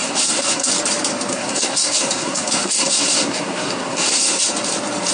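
A knife trimming fat off a raw beef brisket laid on aluminium foil: faint, irregular scratchy strokes of cutting and rustling.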